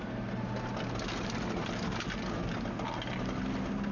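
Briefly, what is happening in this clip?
Four-wheel-drive vehicle's engine running as it drives over a rough dirt track, heard from inside the cabin, with frequent knocks and rattles as it goes over the bumps.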